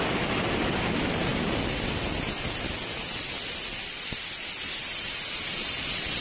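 Compressed air hissing out of a portable air compressor's tank as it is emptied, a steady unbroken hiss.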